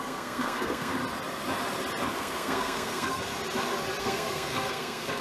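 Peppercorn A1 Pacific steam locomotive 60163 Tornado hissing steam, with a steady mechanical rumble from the engine.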